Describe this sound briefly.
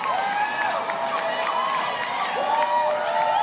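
Parade crowd cheering and whooping, many voices yelling over each other with rising and falling whoops.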